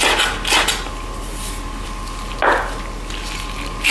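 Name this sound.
knife chopping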